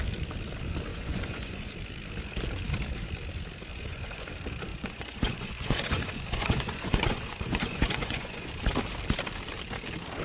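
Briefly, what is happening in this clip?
Mountain bike rolling downhill on a stony dirt singletrack: a steady low rush of wind on the camera's microphone and tyre noise, with the bike rattling and knocking over rocks and roots, louder jolts several times.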